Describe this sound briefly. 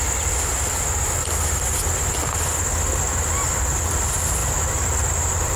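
Distant diesel-electric DXR-class locomotive hauling a freight train, its low engine rumble slowly growing louder as it approaches. A steady high insect chirr runs over it.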